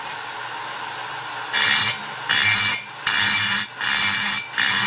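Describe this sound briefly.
Small rotary grinder with a stone point grinding out a port in the liner of a two-stroke motorcycle cylinder.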